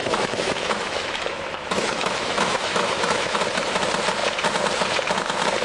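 Sustained small-arms fire: a dense crackle of many overlapping gunshots and bursts, easing slightly for a moment just before one and a half seconds in, then picking back up.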